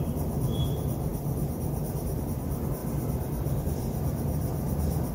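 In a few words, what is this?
pencil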